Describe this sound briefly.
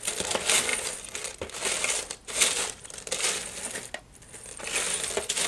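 Small metal screws and nuts clinking and rattling continuously as hands rummage through a parts tray searching for nuts.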